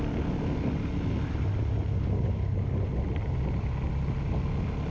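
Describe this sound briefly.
Suzuki Thunder 250 motorcycle engine running under way, heard from the rider's camera with wind and road noise.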